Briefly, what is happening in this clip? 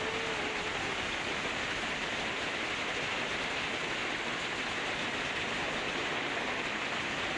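Heavy rain falling on a corrugated tin roof and the ground, with gusting wind in the trees: a loud, steady hiss.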